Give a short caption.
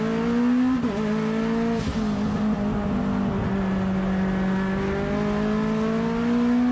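Mitsubishi Lancer Evolution X race car's turbocharged 4B11 four-cylinder engine at racing pace, heard onboard. The revs climb hard several times, with sudden drops in pitch at gear changes, and fall away between the pulls.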